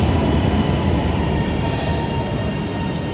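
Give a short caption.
Orange Line metro train rumbling, slowly fading as it runs out of the station.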